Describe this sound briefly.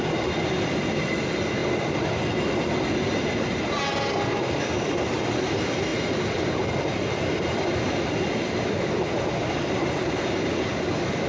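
Diesel locomotive passing close by.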